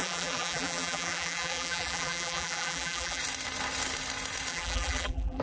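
Stick-welding arc crackling steadily as a tack weld is laid on the steel smokestack pipe. The arc cuts off abruptly about five seconds in.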